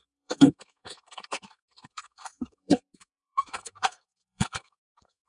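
Repotting work at a table: small pots and potting soil being handled, giving a scatter of light clicks, taps and knocks with short pauses between them. The loudest is a knock a little under half a second in.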